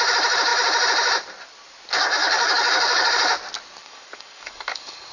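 1987 Mercury 90 hp three-cylinder two-stroke outboard cranking on its electric starter in two bursts, the second beginning about two seconds in, turning over strongly without catching. The owner is unsure whether fuel is not feeding or the motor simply won't start.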